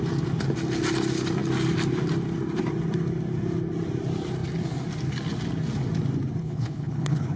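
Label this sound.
vehicle engine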